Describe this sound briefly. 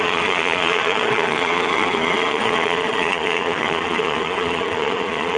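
Articulated Ikarus 280 city bus passing close by.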